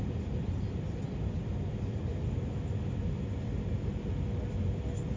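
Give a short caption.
Airliner cabin noise inside an Airbus A319 descending to land: a steady, deep rumble of engines and airflow, with a faint even whine above it.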